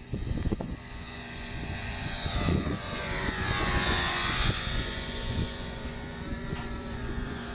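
A radio-controlled P-51 Mustang model's OS engine and propeller buzz steadily as the plane flies a low pass overhead. The engine note swells and sweeps down and back up in pitch as the plane goes by, about two and a half to four and a half seconds in. Wind rumbles on the microphone.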